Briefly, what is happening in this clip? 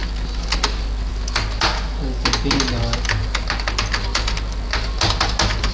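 Computer keyboard typing: irregular runs of key clicks as text is entered, over a steady low hum.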